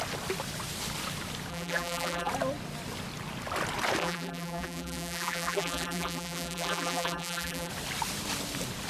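Water sloshing and splashing as legs wade through a flooded rice paddy during hand harvesting, in swishes every second or two.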